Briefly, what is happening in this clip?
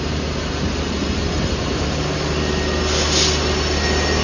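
Class 769 Flex bi-mode unit pulling away under its diesel engines.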